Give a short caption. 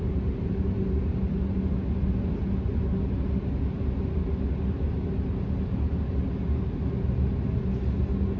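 A train at a platform: a steady low rumble with a constant hum, holding level throughout.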